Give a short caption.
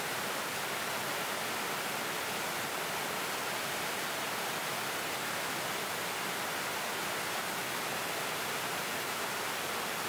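Waterfall cascading over stepped rock ledges into a pool: a loud, steady rush of falling water.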